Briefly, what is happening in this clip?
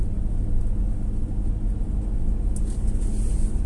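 Car driving on a paved road, heard from inside the cabin: a steady low rumble of engine and tyres, with a few faint clicks.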